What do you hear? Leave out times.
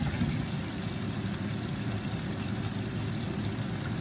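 Pork rib pieces sizzling in hot oil in a frying pan.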